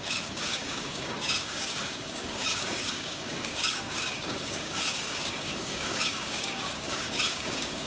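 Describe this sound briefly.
Stainless steel wire mesh weaving loom running, with repeated sharp clacks of its weaving stroke over a steady mechanical clatter.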